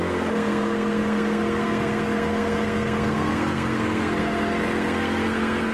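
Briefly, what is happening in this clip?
Ford Mustang's engine held at steady high revs while its rear tyres spin in a smoky burnout, over a hiss of tyre noise.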